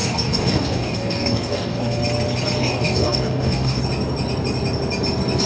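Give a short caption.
Scania L94UB single-decker bus heard from inside while it drives: a steady engine and drivetrain hum, with a transmission whine that slides up and down in pitch and light rattling from the interior fittings.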